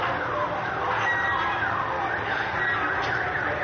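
Birds chirping in the background: a steady run of short, repeated notes that slide in pitch.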